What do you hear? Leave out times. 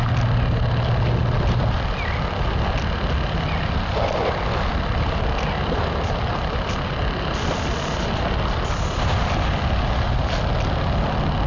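Steady outdoor rumble of wind on the microphone and small waves washing on the beach.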